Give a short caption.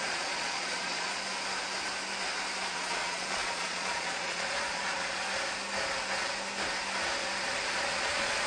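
Countertop blender running steadily, its motor grinding beans with little water into a thick batter.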